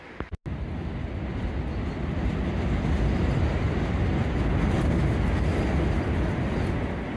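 Gale-force storm wind buffeting the microphone: a steady, low rumble that swells toward the middle. There is a brief dropout just after the start.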